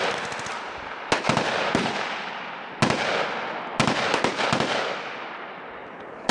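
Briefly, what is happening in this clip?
Belt-fed machine gun firing single shots and short bursts, each report trailing off in a long echo, ending with a quick string of about six rounds.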